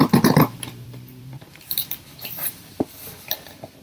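Packing tape being peeled off a cardboard shipping box: a quick crackling tear right at the start, then scattered crackles and rustles of tape and cardboard and a few light clicks.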